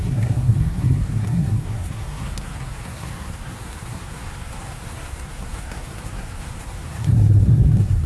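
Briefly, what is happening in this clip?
Steady rain with two deep rumbles of thunder.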